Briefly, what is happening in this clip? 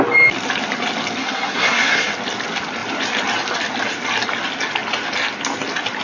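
Thick chilli sambal bubbling and sizzling in a non-stick pan while a wooden spatula stirs and scrapes through it, with a few knocks of the spatula against the pan.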